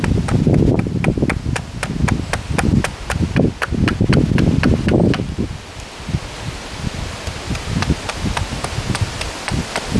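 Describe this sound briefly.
Small carving axe chopping a wooden spoon blank on a chopping block.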